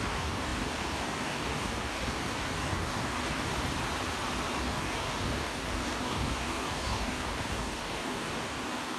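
Atlantic surf breaking on a sandy beach: a steady rushing wash of waves.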